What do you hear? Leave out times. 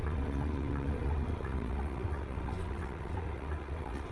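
Interior sound of a Scania N230UD double-decker bus under way: its five-cylinder diesel engine and drivetrain give a steady low rumble, with light rattles and clicks from the cabin fittings.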